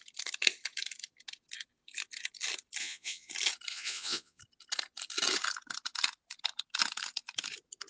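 Foil trading-card pack crinkling and tearing as it is handled and peeled open, in many short irregular rustles.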